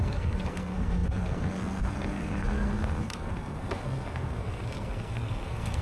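Low, steady road rumble of riding a recumbent bicycle, with scattered small clicks and a faint steady hum through the first half.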